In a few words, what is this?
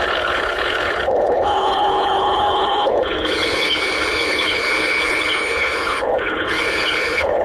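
RC excavator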